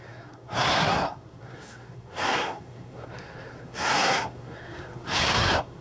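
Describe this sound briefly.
A man breathing hard while doing dumbbell curls, heard close to the microphone.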